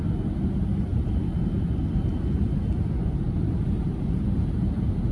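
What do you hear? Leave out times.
Evergreen B-type container ship's engines running as it passes close by under way into port: a steady low rumble with a constant drone.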